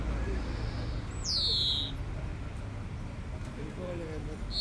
Ħal Tarxien, Malta - men with birds in cages
men of all ages like to carry around their birds, this one is a poor green finch in a tiny cage (SD702, DPA4060)